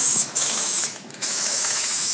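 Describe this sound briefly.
Aerosol spray-paint can hissing, first in many short bursts.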